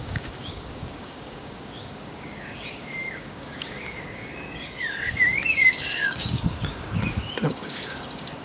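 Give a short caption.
Garden birds chirping and singing in several short bursts of quick twittering phrases, with quieter outdoor background between them.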